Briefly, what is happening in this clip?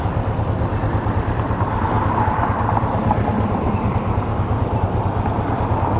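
Motorcycle engine idling at a standstill while road traffic passes, with the hiss of the passing cars swelling and fading.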